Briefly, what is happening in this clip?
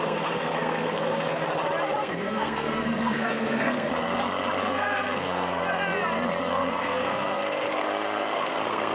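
Portable fire-pump engine running hard as it drives water through the hoses, its pitch shifting up and down several times, with voices shouting over it.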